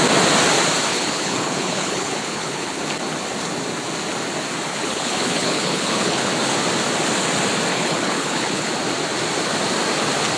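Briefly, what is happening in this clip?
Small waves breaking and washing up a sand beach: a steady surf wash that swells louder a few times as waves come in.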